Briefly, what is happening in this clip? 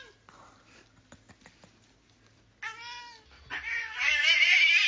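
A domestic cat yowling during a scuffle with a dog.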